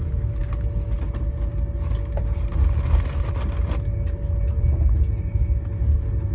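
Class 390 Pendolino electric train running at speed, heard from inside the carriage: a steady low rumble with faint steady tones above it and small scattered clicks, and a brief rush of noise about two to three and a half seconds in.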